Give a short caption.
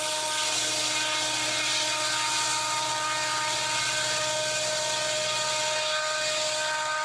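Union Pacific diesel freight locomotive running at a steady engine pitch, a drone of held tones with a hiss over it.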